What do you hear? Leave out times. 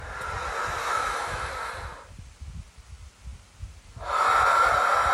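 A person breathing deeply: two long, airy breaths.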